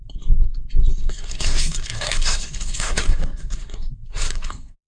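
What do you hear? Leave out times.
Foil trading-card pack wrapper being torn open and crumpled: a brief rustle.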